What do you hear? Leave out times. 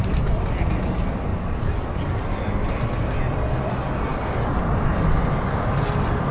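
Crickets chirping in a rapid, regular pulse, with a constant high insect buzz, over a faint low rumble.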